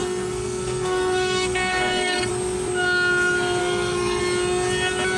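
Table-mounted wood router spinning a bearing-guided bit at high speed, a steady high whine, as the bit trims the edge of a wooden cutting board fed past it by hand. The whine wavers slightly as the cut loads the bit.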